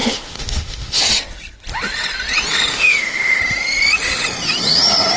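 Kyosho Blizzard EV radio-controlled electric snowcat driving in snow. Two short rushes of churning snow come near the start. Then the electric motor's whine rises and falls with the throttle as the tracks spin and throw snow.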